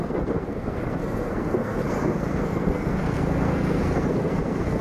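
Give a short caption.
Motorcycle engine running steadily on the move, with wind rushing over the microphone.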